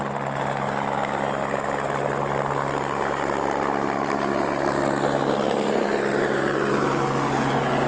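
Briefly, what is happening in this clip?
Helicopter taking off and climbing away, its rotor and engine running steadily.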